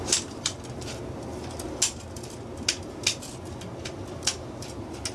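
Irregular, short scratchy clicks of fingers handling and twisting the repaired tip of a fishing rod and its small tip guide.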